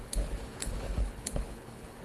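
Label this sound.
mouse click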